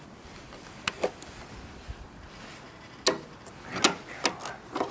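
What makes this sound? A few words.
outlet cover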